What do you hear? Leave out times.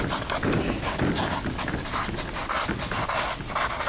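Marker pen writing on flip-chart paper: a quick run of short, irregular strokes as letters and numbers are written.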